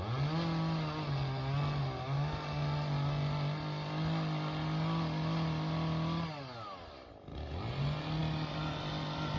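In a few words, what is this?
chainsaw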